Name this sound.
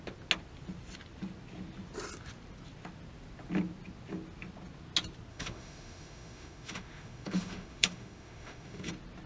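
wrench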